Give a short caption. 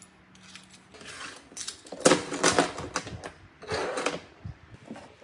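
Small metal and plastic repair tools (tweezers, spudgers, a precision screwdriver) clinking and rattling as they are gathered up by hand and set down on a wooden desk, in about five short bursts.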